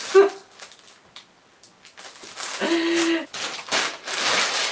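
Plastic packaging crinkling and rustling as a plastic mailer bag is handled and pulled open, starting about three and a half seconds in, after a short hummed vocal note.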